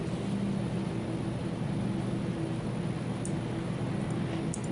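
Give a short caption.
Steady low mechanical hum of operating-room machinery or ventilation.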